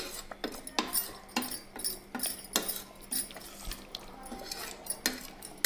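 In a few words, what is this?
ladle stirring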